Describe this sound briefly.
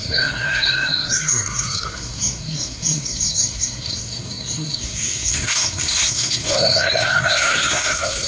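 Small birds chirping intermittently.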